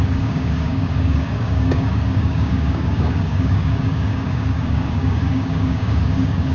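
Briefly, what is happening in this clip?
A steady low rumble of kitchen equipment, with a few sharp clinks of stainless steel bowls being handled.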